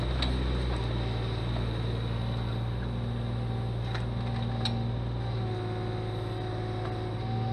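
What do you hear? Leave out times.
Kubota mini excavator's diesel engine running steadily while the bucket digs, its note rising and falling as the hydraulics take load. There are a few short, sharp knocks.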